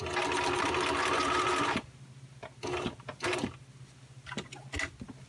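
Bernina 1010 mechanical home sewing machine stitching steadily for about two seconds, then two short bursts of stitches, followed by a single sharp click near the end.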